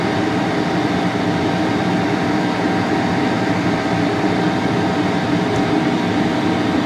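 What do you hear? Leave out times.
Steady mechanical hum with a constant pitched tone running underneath, unchanging throughout.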